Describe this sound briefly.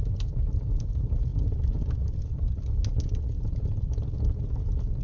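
Fire burning, a steady low rumble with constant crackling of small sharp snaps.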